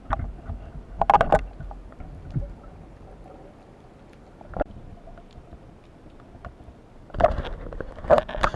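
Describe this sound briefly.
Underwater sound through an action camera's waterproof housing: scattered clicks and knocks and several loud rushes of water and bubbles.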